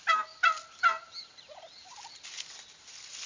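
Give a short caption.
Domestic white turkeys gobbling.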